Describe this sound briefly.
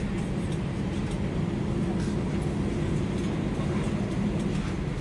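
Steady low drone inside the cabin of an Airbus A320 parked at the gate, from the engines or APU and cabin air, with faint passenger voices over it.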